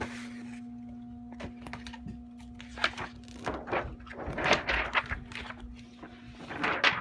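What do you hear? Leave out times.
Heidi Swapp Minc machine humming steadily as it runs a laminating pouch through.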